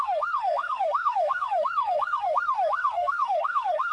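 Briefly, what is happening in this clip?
Police car siren in a fast yelp pattern.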